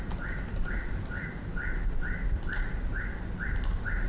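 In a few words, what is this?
chirp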